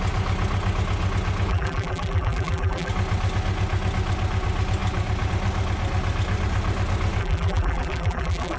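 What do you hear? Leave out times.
Tractor diesel engine running steadily soon after a cold start in frost, heard from inside the cab.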